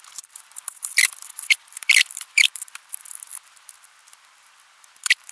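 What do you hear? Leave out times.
Pry tools and a metal pick scraping and clicking against a first-generation iPad's battery and aluminium back case as the battery is worked loose from its alcohol-soaked adhesive.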